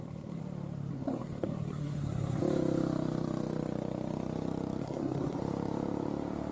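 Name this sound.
motorcycle traffic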